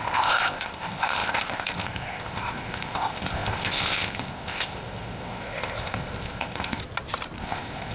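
Hands handling portable radio gear and its cables: scattered sharp clicks and knocks of plastic and connectors, and a short rustle of cloth about three and a half seconds in.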